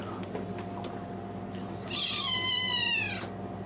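Kitten meowing to beg for food: one long call about two seconds in that falls in pitch, after a quieter stretch with a few faint clicks.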